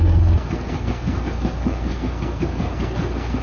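A sailboat's inboard engine idling: a loud, steady hum inside the cabin. Less than half a second in, the sound drops sharply to a quieter idle heard from outside the hull, with cooling water splashing from the exhaust outlet.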